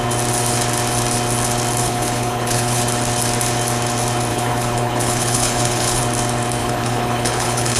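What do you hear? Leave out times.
DC stick (MMA) welding arc from a VEVOR 140A inverter welder set to 60 amps, burning a rod on 1/8-inch steel: a continuous hum with a fine crackle, at an even level throughout.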